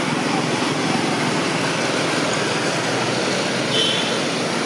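Steady outdoor background noise, an even hiss-like rumble, with a faint short high chirp about four seconds in.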